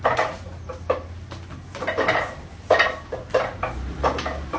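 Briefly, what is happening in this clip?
Wing Chun wooden dummy knocked and clacked by a man's hands and forearms striking its wooden arms, in quick flurries of sharp hits.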